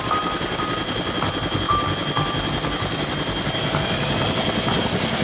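Steady helicopter engine and rotor noise: a continuous high whine over a fast, even rotor flutter.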